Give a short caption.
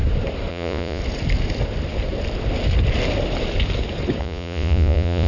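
Mountain bike riding over a muddy, rutted forest trail, picked up by a helmet camera: a steady low rumble of tyres and wind on the microphone, with scattered knocks and rattles from bumps.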